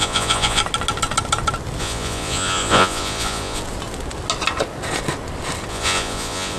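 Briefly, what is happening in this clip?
Small birds giving high, thin calls again and again.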